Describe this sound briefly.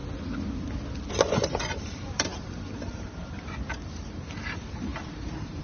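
Two puppies moving and scuffling on a wooden bench.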